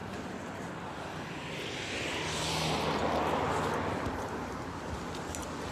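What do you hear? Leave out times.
A vehicle passing.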